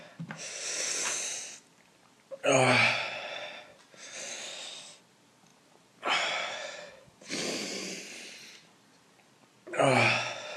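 A man breathing heavily through his open mouth, in slow loud breaths, about three in and out. Some of the outward breaths start with a little voice. He is panting through the burning heat of a Carolina Reaper pepper.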